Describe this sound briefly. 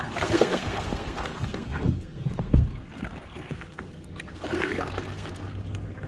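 Kayak paddling.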